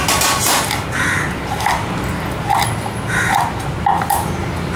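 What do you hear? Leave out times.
Knife chopping fire-roasted dry coconut on a wooden board.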